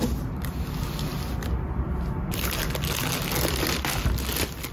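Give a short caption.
Unboxing handling noise: a cardboard box and clear plastic packaging being handled, with crinkling plastic, rustling cardboard and small knocks.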